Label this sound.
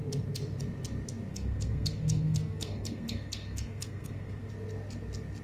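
clicks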